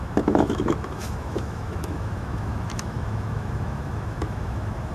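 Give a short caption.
Scattered light clicks and taps of a Phillips screwdriver turning screws out of a scooter's plastic under-seat bucket.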